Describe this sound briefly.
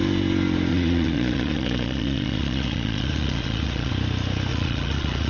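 Small trail motorcycle engine running under way.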